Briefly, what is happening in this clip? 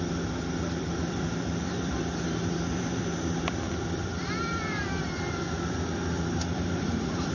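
Steady engine and airflow noise inside an airliner's cabin on the low approach to landing, with a constant low hum.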